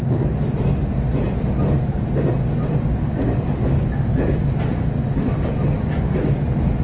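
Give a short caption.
Cabin of a JNR-built express-type electric train running at speed: a steady low rumble of wheels on rail and running gear.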